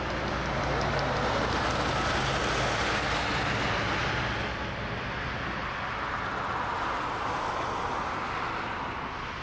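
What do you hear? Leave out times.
Airbus A330-300's Rolls-Royce Trent 700 jet engines roaring at takeoff thrust as the airliner climbs away.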